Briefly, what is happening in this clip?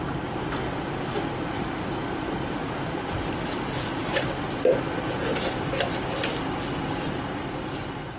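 Light plastic clicks and handling noises as a plastic funnel and its green Honda adapter are fitted into the oil filler neck of a four-cylinder engine.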